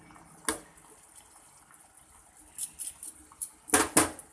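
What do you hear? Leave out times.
Metal tongs clinking and scraping against a frying pan while stirring beef and vegetables in sauce.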